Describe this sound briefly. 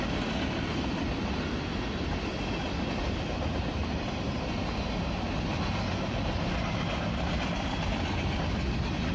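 Freight train cars (tank cars, boxcars and covered hoppers) rolling steadily past: a loud, continuous rumble of steel wheels on the rails with a rhythmic clicking over the rail joints.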